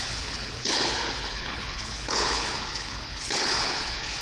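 Tennis rally: three sharp hits of the ball, roughly a second and a half apart, each ringing out in the hall's echo.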